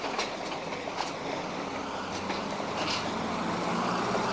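A vehicle passing, with a low engine hum and rolling noise that swell to a peak near the end, and a few light clicks.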